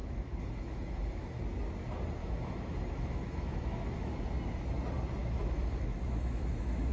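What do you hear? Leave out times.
New York City subway train rumbling loudly along the track through the station.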